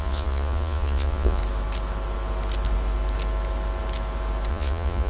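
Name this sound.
hum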